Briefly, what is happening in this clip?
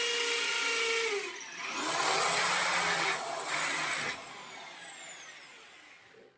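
Handheld power drill drilling holes into a ceramic subway-tile wall.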